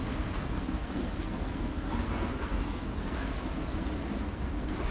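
Steady low rumble of boat engines out on open water, with wind buffeting the microphone.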